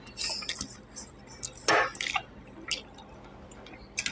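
Wet eating sounds: fingers squishing rice and fish curry on a steel plate, and chewing with lip smacks, heard as scattered short wet clicks. One louder sharp sound comes a little over one and a half seconds in.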